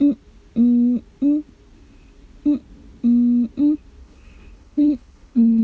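A woman humming a short three-note phrase three times over: a short note, a longer lower note, then a short higher one.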